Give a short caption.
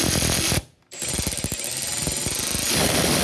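Milwaukee power ratchet spinning a large 3/8-inch drive socket freely.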